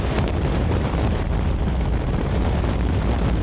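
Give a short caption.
Vintage Fiat race car's engine running at racing speed, heard from on board, loud and steady, with wind rushing over the microphone.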